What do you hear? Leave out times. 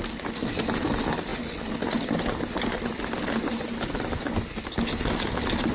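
Mountain bike riding down a rough, rocky dirt trail: wind rumbles on the microphone while the tyres crunch over dirt and stones.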